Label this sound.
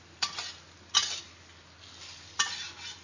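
wok stirring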